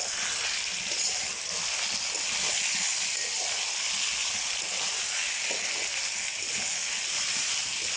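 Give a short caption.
Potato strips and green chilies frying in oil in a metal wok, sizzling steadily, with scattered clicks and scrapes of a spatula stirring them.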